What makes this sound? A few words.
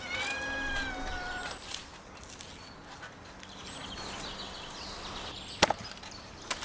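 animal call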